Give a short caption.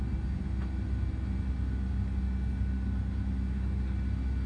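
Boeing 757-200's Pratt & Whitney turbofan engines at takeoff power during the initial climb, heard inside the cabin as a loud, steady rumble with a constant engine drone over it.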